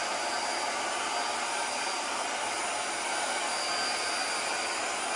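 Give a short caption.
BISSELL ProHeat 2X Revolution carpet cleaner running steadily, its motor drawing suction through the hose and hand upholstery tool as it is worked over couch fabric.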